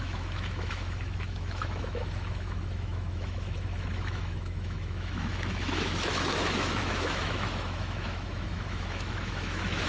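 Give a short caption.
Seashore wind and surf.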